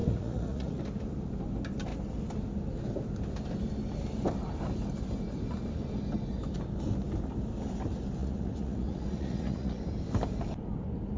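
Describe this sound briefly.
Cabin noise inside a Shinkansen bullet train slowing into a station: a steady low rumble.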